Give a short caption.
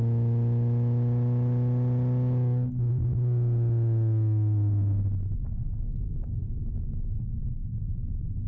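Stage 2-tuned Skoda Laura 1.8 TSI's turbocharged four-cylinder under hard acceleration, heard at the twin exhaust tips. The engine note climbs, drops sharply at each of several upshifts, and climbs more slowly in the higher gears.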